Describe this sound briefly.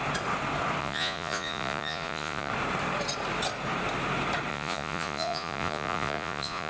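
HAMAC TS series compact crawler dozer running steadily as it drives and turns on its tracks, with occasional clanks and squeaks over the engine.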